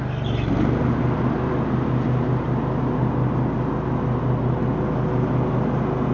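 Murray riding lawn tractor engine running steadily under way; about half a second in, as a lever is worked, the engine note gets louder and busier, with a brief hiss.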